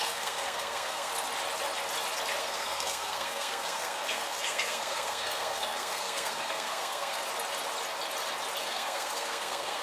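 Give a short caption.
Gasoline pouring from a can through a filter funnel into a 1953 Farmall Cub's fuel tank: a faint, steady pour.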